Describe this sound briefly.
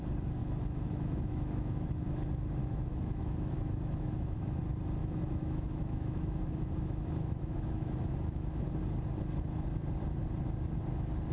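Kawasaki Vulcan Mean Streak's 1552 cc V-twin engine running steadily at freeway cruising speed, with wind rushing over the helmet-level mount. The engine holds a constant note and a steady low rumble throughout, with no shifts or revving.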